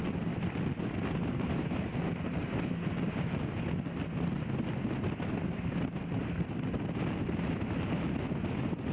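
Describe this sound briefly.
Steady wind noise on the microphone over the constant drone of a tour boat under way, its engine humming and water rushing past the hull.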